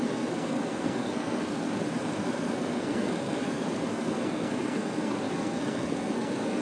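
Steady flight-deck noise of a Boeing 737-800 on final approach: the even rush of airflow over the cockpit and the engines running, holding level without change.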